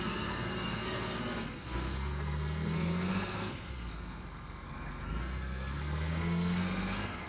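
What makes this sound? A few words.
tractor engine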